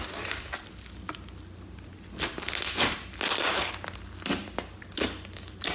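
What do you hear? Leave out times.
Hands kneading, stretching and pressing a thick blue slime, giving irregular clusters of crackly pops and sticky tearing sounds as air pockets in it burst, with a few short pauses.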